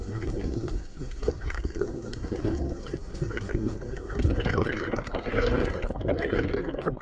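Water sloshing and gurgling around a free-diving spearfisher, with a busier stretch about four and a half seconds in.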